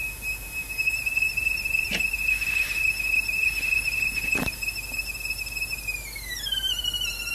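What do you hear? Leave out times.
High-pitched steady whine from a pulse motor's coils, which the builder takes for the two coils in resonance, sounding whether or not the rotor spins.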